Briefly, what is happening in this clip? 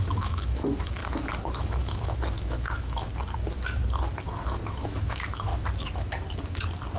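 Close-miked ASMR chewing and biting of raw leafy greens with sambal, many short sharp mouth clicks and crunches, over a steady low hum.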